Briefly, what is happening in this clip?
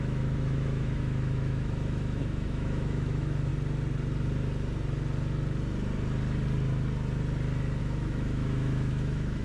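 Can-Am Outlander 700 ATV's single-cylinder engine running at a steady, nearly constant pitch while the machine is ridden along at an even pace.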